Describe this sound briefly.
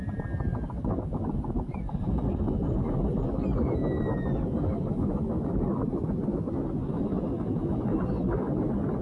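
Shorebirds calling with short rising and falling whistles over a steady low rumble.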